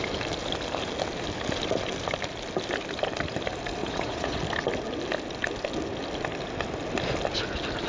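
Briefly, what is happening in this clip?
Flour-coated trout pieces frying in hot oil in a metal frying pan: a steady sizzle with many scattered pops.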